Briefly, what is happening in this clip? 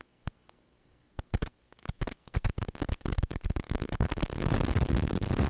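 Static on the audio of an analog FPV video receiver: a steady hiss broken by scattered sharp clicks.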